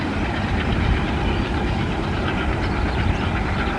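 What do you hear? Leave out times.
A diesel-hauled passenger train running away along the track.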